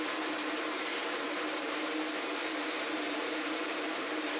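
Steady mechanical hum of a running machine: a low drone of a few held tones over an even hiss, unchanging throughout.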